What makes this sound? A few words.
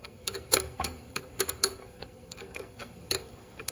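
wrench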